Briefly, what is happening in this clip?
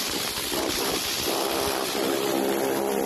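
Pressure washer running steadily, its pump motor humming under the hiss of the water jet blasting dirty wooden decking.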